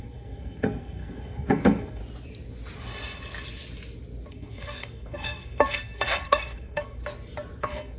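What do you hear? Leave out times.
Wooden spatula stirring and scraping roasted grated coconut around a non-stick frying pan, with several sharp knocks of spatula on pan.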